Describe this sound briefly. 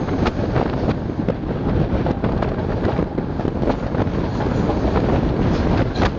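Heavy wind buffeting a microphone held out of the window of a moving passenger train, over the running noise of the train on the rails, with a few sharp clicks scattered through it.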